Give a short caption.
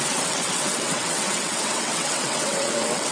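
Rushing water of a rocky stream tumbling over a small waterfall cascade: a steady, even hiss of flowing water.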